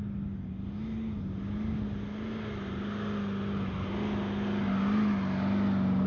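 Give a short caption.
Toyota LandCruiser 200 series 4.5-litre twin-turbo V8 diesel driving under load through soft sand dunes.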